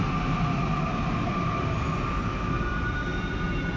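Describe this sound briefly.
Rubber-tyred Santiago Metro Line 1 train running.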